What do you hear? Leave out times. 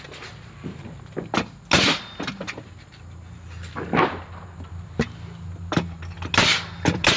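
Pneumatic framing nailer driving nails into a wooden ledger board.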